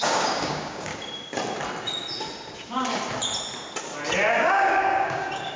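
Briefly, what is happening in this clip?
Badminton doubles play in a sports hall: sneakers squeaking and thudding on the wooden floor and racquets striking the shuttlecock.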